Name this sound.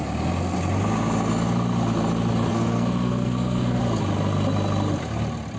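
backhoe loader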